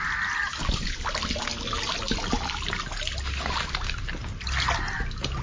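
Water splashing and trickling as a long woven cane fish trap is hauled out of shallow canal water and dragged along, water streaming off it, with splashes from wading legs.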